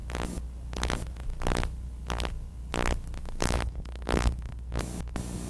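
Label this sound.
recording noise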